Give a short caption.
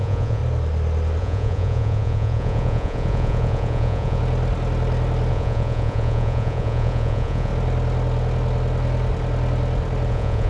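Farmall 504 loader tractor's engine running steadily at idle, close by. Any hydraulic load from the loader pushing the wheel over does not change its steady note.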